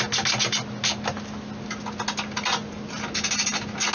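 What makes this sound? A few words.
ratchet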